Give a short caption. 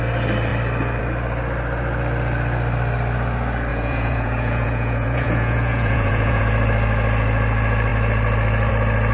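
Tata Hitachi EX70 hydraulic excavator's diesel engine running steadily while it digs.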